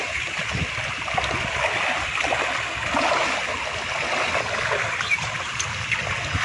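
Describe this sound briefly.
Outdoor wind noise on the microphone: a steady rushing hiss and rumble, with scattered faint small splashes of water.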